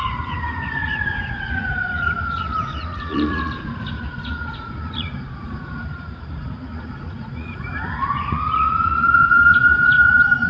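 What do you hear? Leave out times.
A siren wailing in long cycles: the pitch climbs quickly.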